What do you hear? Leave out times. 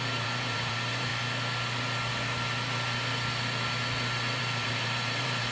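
Small Harbor Freight benchtop lathe's motor running steadily at high speed, spinning the pen blank: a constant low hum with a faint, thin, steady whine above it.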